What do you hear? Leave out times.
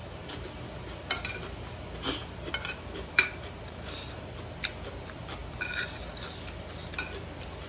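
Metal spoon clinking and scraping on a ceramic plate in scattered light taps.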